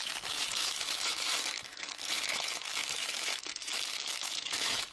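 Plastic packaging crinkling and crackling steadily as it is handled and pulled open.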